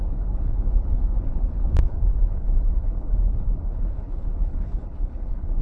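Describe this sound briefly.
In-cabin driving noise of a 2022 Nissan Frontier Pro-4X pickup with its 3.8-litre V6, cruising on a city street: a steady low rumble of engine and tyres.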